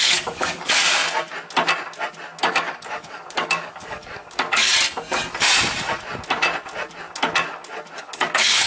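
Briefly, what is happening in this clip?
1920 Economy E 9 HP single-cylinder hit-and-miss gas engine running.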